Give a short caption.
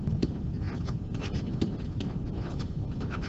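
Stylus writing on a tablet: faint, irregular light taps and short scratches as figures are hand-written.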